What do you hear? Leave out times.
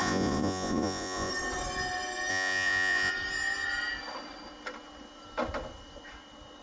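PKP Intercity passenger coaches braking to a stop, their brakes squealing in several steady high tones over the wheel rumble.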